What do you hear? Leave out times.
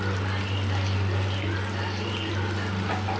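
Coated prawns deep-frying in hot oil in an iron kadai: a steady bubbling sizzle over a steady low hum.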